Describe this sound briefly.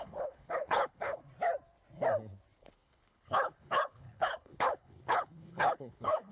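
Several corgis barking and yipping together, short pitched barks following each other rapidly.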